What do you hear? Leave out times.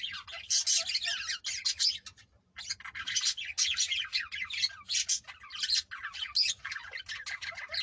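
Indian ringneck parakeets chattering: a dense run of rapid, high chirps broken by sharp squawks.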